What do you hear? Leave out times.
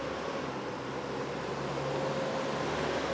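Steady low vehicle hum.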